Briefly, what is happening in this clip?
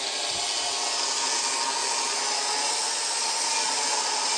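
Power saw cutting through old wooden furniture.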